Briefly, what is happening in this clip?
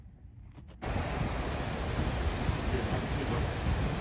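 A faint low rumble with a few light clicks.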